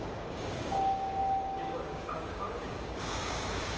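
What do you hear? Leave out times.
Subway car at the platform sounding a door-closing warning.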